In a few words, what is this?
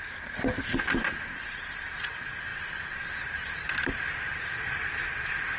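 fishing tackle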